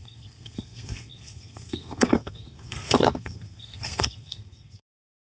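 Handling noises of stones and a small plastic box: a few sharp knocks and scrapes, the loudest two about two and three seconds in and a softer one about four seconds in. Birds chirp faintly behind, and all sound cuts off about five seconds in.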